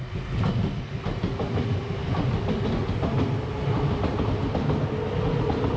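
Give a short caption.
Train passing.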